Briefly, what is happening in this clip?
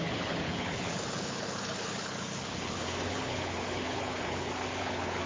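A small aircraft's piston engine starting up and running.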